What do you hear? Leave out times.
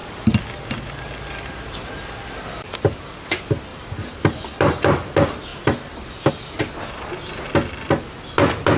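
Meat cleaver chopping small soldier fish on a wooden cutting board, with sharp separate blows.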